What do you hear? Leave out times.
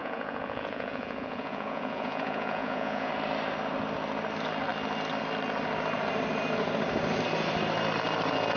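PZL Mi-2 helicopter flying low past: the whine of its twin GTD-350 turboshaft engines over the noise of its rotors.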